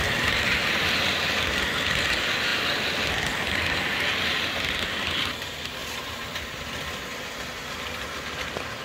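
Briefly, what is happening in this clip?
Model train running on the layout's track, with no sound module, so only its motor and wheels are heard.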